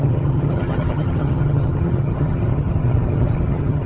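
Chevrolet 350 small-block V8 of a 1978 Oldsmobile Cutlass station wagon, heard from inside the cabin while driving at low speed: a loud, steady, deep rumble. The exhaust is disconnected at the catalytic converter, so the engine runs with an open, unmuffled exhaust.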